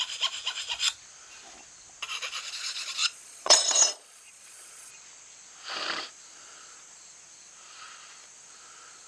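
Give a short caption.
Steel mill file drawn by hand across the edge of a forged tomahawk head, putting the final convex edge on before heat treating.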